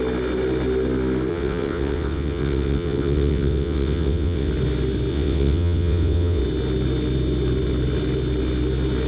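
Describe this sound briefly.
Aircraft engine running steadily in flight, heard on board: a constant low drone with a thin high whine above it.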